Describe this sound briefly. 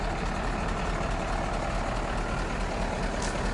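Diesel engine of a Tata Novus concrete mixer truck idling steadily, with a low even hum.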